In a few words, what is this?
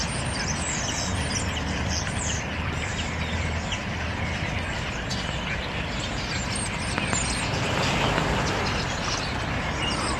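bird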